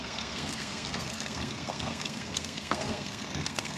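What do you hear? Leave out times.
Chicken shami kababs in an egg coating sizzling in hot ghee on a tawa, a steady sizzle with scattered small pops. A spatula clicks against the griddle as the kababs are turned over.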